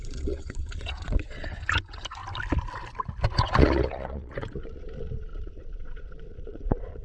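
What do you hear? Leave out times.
Water gurgling and rushing around an underwater camera, with a steady low rumble and many irregular clicks and knocks.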